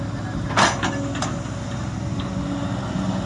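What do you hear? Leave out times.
Sumitomo hydraulic excavator's diesel engine running steadily, with a few sharp knocks.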